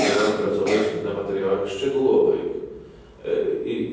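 A man's speech into a desk microphone, with a short, harsh throat clearing right at the start.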